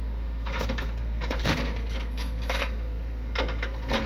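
Logs knocking and clunking as an excavator's log grapple sets them down on a flatbed truck bed: about six sharp knocks, the loudest about one and a half seconds in. Under them runs the steady low hum of the excavator's engine.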